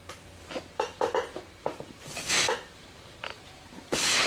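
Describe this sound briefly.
A lifter's breathing during a set of incline dumbbell presses.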